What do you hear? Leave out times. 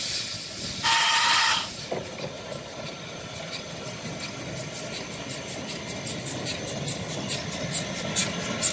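Kp4 narrow-gauge steam locomotive moving off under steam.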